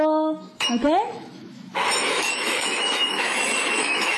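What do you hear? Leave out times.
A short bit of a voice with a couple of clicks.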